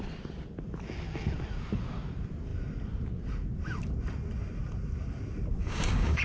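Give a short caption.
Baitcasting reel being worked through a cast and retrieve, under a steady low rumble of wind and water on the microphone.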